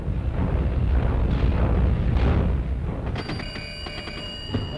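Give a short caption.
A loud low rumble.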